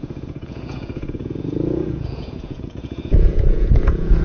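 Honda ADV 160 scooter's single-cylinder engine running at idle, then getting louder and rougher as the scooter pulls away about three seconds in.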